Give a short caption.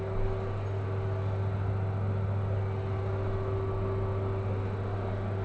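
A steady low mechanical hum with a faint higher steady tone over a background hiss.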